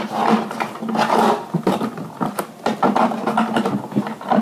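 Toy packaging being worked open with scissors: irregular clicks, crinkles and snips of plastic and cardboard, with a louder rustle about a second in.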